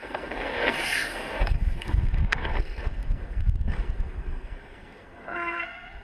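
Wind buffeting the microphone with low, gusty rumbling, broken by a few sharp clicks. Near the end comes a short steady pitched tone, about half a second long.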